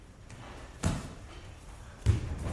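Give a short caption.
Thumps of a body and feet hitting padded training mats as an aikido partner is thrown into a breakfall. There are about four sharp thuds.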